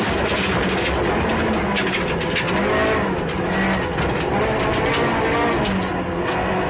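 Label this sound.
rally car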